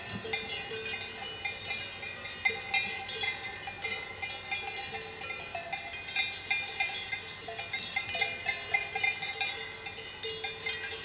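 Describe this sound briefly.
Swiss cowbells on a grazing herd, clanking irregularly and without pause, several bells of different pitch ringing over one another.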